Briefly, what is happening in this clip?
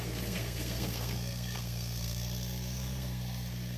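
Clark Bobcat 630 skid-steer loader's engine running steadily.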